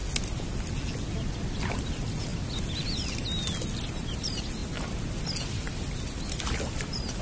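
Small birds chirping in short, quick calls that sweep up and down in pitch, over a low wind rumble on the microphone.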